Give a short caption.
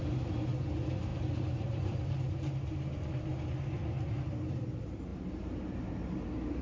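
Water bus's engine running with a steady low drone, under a rush of wind and choppy water.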